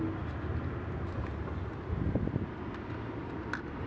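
Wind rumbling on the microphone over the steady hum of distant road traffic, with a sharp click near the end.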